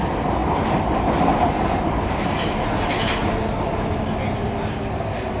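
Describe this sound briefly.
Piccadilly line 1973 Stock tube train running through a tunnel, heard from inside the carriage.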